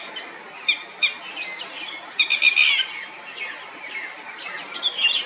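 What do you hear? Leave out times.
Red-wattled lapwing calling.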